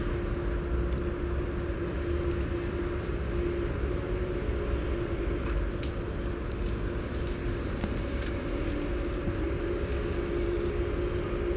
Binckhorst Harbour, Saturnusstraat
ship leaving harbour, cranes. Telinga Parabolic mic. Binckhorst Mapping Project